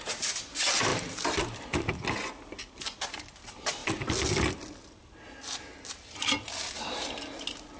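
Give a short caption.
Irregular clanks and clicks of metal tools being handled on a steel drill-press table, including a locking C-clamp being moved off it.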